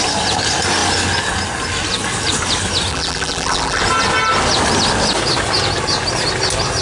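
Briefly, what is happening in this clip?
Chickens clucking.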